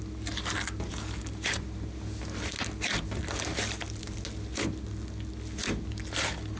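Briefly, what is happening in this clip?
Hands squishing, stretching and folding a large glossy slime mixed with clay, glitter and beads, giving wet, sticky clicks and pops as air pockets in the slime are pressed and burst.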